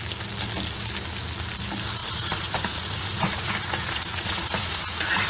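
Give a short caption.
Marinated kilanga fish shallow-frying in oil on an iron tawa: a steady sizzle, with scattered scrapes and clicks of a spatula as the fish are turned over.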